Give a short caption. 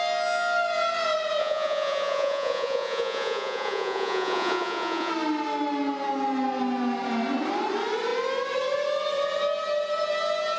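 Federal Signal 2001-130 rotating electromechanical siren sounding the Attack signal.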